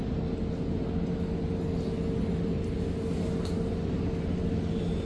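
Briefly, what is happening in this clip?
Steady low rumble with a constant hum from the Genting Dream cruise ship under way, its propellers driving it straight ahead.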